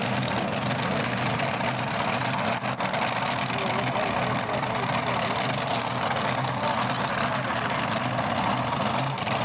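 Small tractor-pulling machine's engine idling steadily at the start line.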